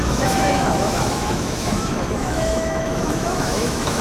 Kansai International Airport, Osaka - train and passengers